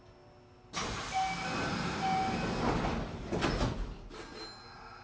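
Commuter train's pneumatic sliding doors opening: a sudden burst of compressed-air hiss about half a second in that fades away, with two short beeps and a rattle as the doors reach their stops.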